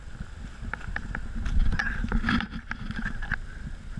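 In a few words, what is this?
footsteps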